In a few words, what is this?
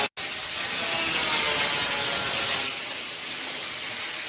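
angle grinder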